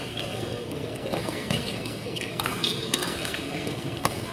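Badminton rally: several sharp racquet hits on the shuttlecock, with short squeaks of court shoes on the floor between them, in a large hall.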